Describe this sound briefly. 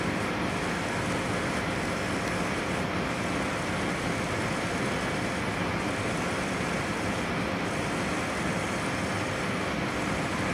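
Metal lathe running and turning a metal workpiece as the tool bit cuts along it, throwing off chips: a steady mechanical drone at an even level, with faint steady tones.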